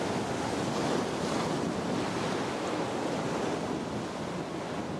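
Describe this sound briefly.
Ocean surf breaking and washing over black lava rocks.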